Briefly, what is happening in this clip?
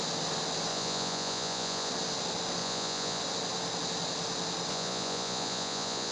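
Electric motor and centrifugal water booster pump, driven through a MagnaDrive magnetic coupling, coming up to speed.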